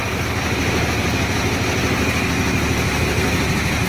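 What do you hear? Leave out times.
Electric-motor, belt-driven chaff cutter running steadily under load, its blades chopping green fodder as it is fed in and its blower throwing the cut pieces out.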